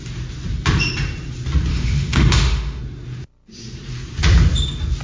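Wrestlers grappling on a mat: several heavy thuds of bodies and feet hitting the mat, the loudest about two and a half seconds in, with short squeaks of wrestling shoes. The sound cuts out for a moment about three and a half seconds in, then the thuds and squeaks resume.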